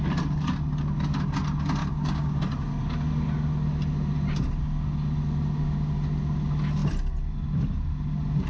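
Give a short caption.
Kubota SVL75-2 compact track loader's diesel engine running steadily at working speed.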